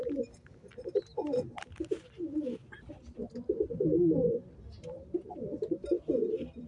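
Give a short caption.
Domestic pigeons cooing: low, warbling coos repeated in runs with short pauses, and a few sharp clicks between them.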